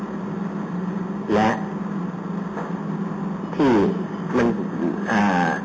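A steady low hum with hiss underneath, broken by a man's voice saying a few short words.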